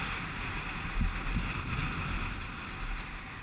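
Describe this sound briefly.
Wind rushing over a helmet-mounted action camera's microphone and tyres rolling over gravel as a Specialized Big Hit downhill mountain bike descends at speed.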